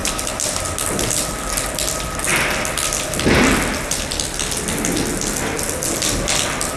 La Rochelle, France - Its raining
A constant rain is falling on La Rochelle this morning. Water is falling from gutters.